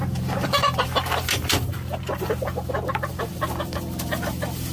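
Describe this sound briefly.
Gamecocks clucking in their pens.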